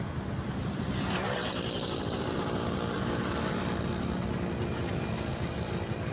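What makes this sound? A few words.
road traffic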